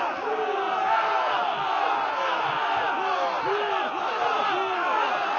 Angry Crowd - Fight
crowd, fighting, Angry